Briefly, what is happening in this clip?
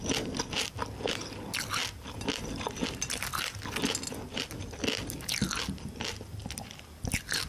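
Close-miked crunching and chewing of crispy deep-fried small rice-field crabs, the shells cracking between the teeth in rapid, crisp crunches.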